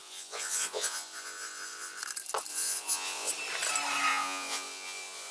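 Steel parts of a crankshaft installer tool clinking as they are taken off the crankshaft and set down on a workbench: a run of sharp clinks, several of them ringing briefly.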